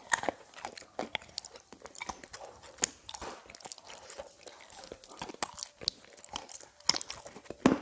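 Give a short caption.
Close-miked crunchy biting and chewing of a brittle, powdery food eaten by the spoonful: a dense run of irregular sharp crunches.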